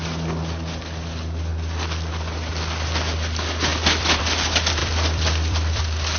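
Dogs' paws crunching and rustling through dry leaf litter as they run, a patter of crackles that grows denser and louder from about three seconds in, over a steady low hum.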